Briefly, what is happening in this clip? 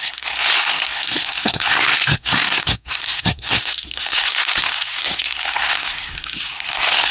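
Foam-bead slime (floam) squeezed and pressed by hand, the tiny foam beads crunching and crackling in dense runs.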